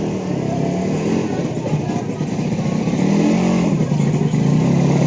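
A motor vehicle engine running and revving, its pitch rising and falling.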